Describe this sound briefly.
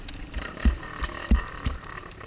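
Enduro dirt bike engine running under the rider's throttle on rough terrain, heard through a helmet camera's microphone. Frequent low knocks and wind buffeting from the bumpy ride hit the microphone irregularly.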